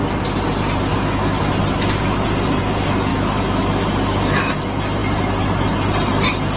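Steady hum and rushing water of a large aquarium's filter pump and water circulation, with a few faint clicks.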